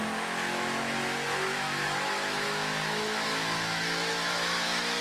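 Carbureted 357-cubic-inch LT1 small-block V8 at wide-open throttle on an engine dyno, revs climbing to about 6,700 rpm in a power pull testing 36 degrees of ignition advance. At the very end the throttle closes and the sound drops sharply.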